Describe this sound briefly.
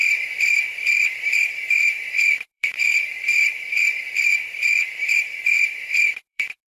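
Cricket chirring.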